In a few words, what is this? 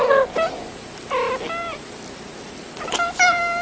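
cat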